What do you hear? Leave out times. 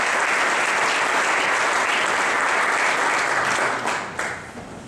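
Audience applauding.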